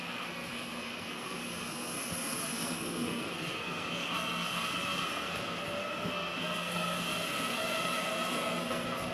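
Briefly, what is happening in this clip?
Taiwan Railway TEMU2000 Puyuma tilting electric multiple unit moving slowly past close by.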